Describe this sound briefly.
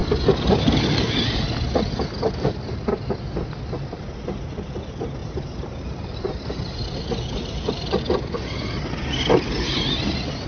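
Tamiya Konghead RC truck driving, its electric motor and gearbox whine swelling and fading in several bursts as it speeds up and slows. Scattered clicks and rattles run under the whine.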